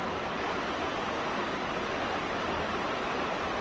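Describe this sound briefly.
Mountain waterfall cascading over rock ledges into a plunge pool: a steady, loud rush of falling water.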